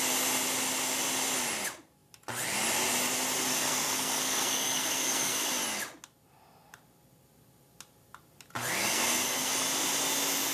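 Countertop blender puréeing potato soup in bursts. The motor runs, stops briefly about one and a half seconds in, runs again, then pauses for nearly three seconds before starting up once more, its whine rising in pitch as it spins up and falling as it stops.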